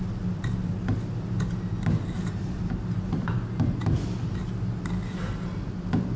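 A steel spoon clicking and scraping against a steel bowl at irregular moments while mixing powdered sugar into a thick paste, over a steady low hum.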